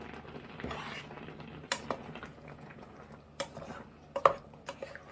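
Wooden spoon stirring rice cake and dumpling soup in a stainless steel electric pot, with a few light knocks and clinks of the utensil against the pot.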